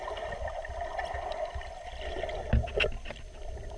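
Water moving around a submerged camera, heard as a steady muffled rush with a low rumble. About three-quarters of the way through come two sharp knocks a fraction of a second apart, the first the loudest.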